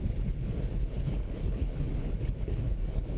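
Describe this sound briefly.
Vehicle engine and tyres as a steady low rumble, heard from inside the cab while driving slowly through a shallow river ford and up the far bank.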